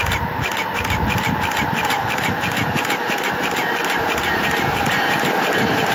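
Approaching Amtrak train led by an ACS-64 electric locomotive: a low rumble that slowly grows louder, with a fast, even ticking of about four or five clicks a second running over it.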